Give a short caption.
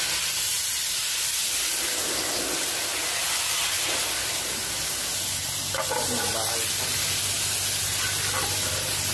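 Fine, high-pressure water jet from a hose nozzle hissing as it blasts dirt off the plastic base pan of a window air conditioner.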